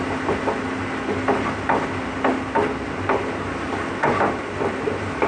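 Wooden spatula stirring frying onions and spice paste in a nonstick kadai: irregular scrapes and knocks against the pan, roughly two a second, over a faint sizzle.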